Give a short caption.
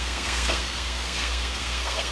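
Ground sausage sizzling as it browns in a nonstick skillet, with a spatula stirring and scraping through the meat in short, irregular strokes.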